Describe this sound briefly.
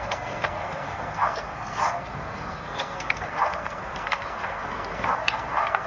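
A border collie–rottweiler cross eating wet food from a steel bowl.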